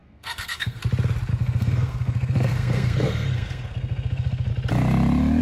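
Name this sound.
motorcycle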